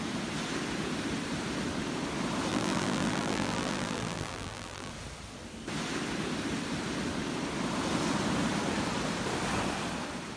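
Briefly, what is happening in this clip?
Small waves breaking and washing up a sandy shore.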